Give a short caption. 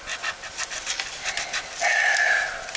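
Crayola crayon scratching on a coloring book page in many short, quick strokes.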